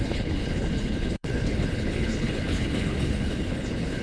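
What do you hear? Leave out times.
Freight wagons of a long intermodal and steel train rolling past at speed: a steady rumble of steel wheels on rail.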